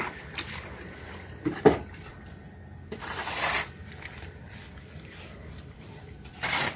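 A long-handled hoe working a heap of wet cement mortar on a concrete floor: a few separate scrapes through the mix, with one sharper knock about one and a half seconds in.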